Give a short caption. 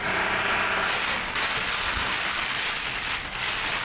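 Thin plastic sheet crinkling and rustling as it is peeled off a pressed holige and handled, with a few sharp crackles.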